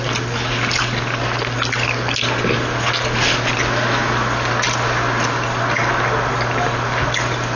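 Close-up mouth sounds of a person chewing a mouthful of a steak, pinto bean and white rice bowl: soft wet smacks and clicks at irregular intervals, over a steady low hum.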